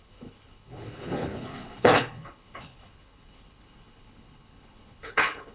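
A small stick scraping as two-part epoxy is mixed on a ceramic tile. A sharp clack comes about two seconds in and another knock comes past the five-second mark, as small tools are handled on the tile and the wooden bench.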